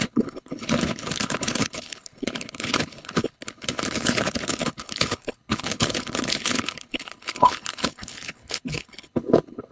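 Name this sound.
plastic bag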